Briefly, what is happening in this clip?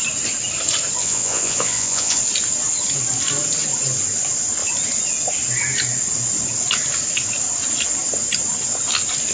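Steady high-pitched insect drone, as of crickets chirring, with a few faint scattered clicks.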